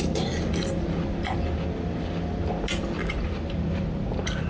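Watermelon being bitten and chewed close to the microphone: a few short, crisp, crunchy clicks and wet crackles, the loudest about two and a half seconds in and just before the end.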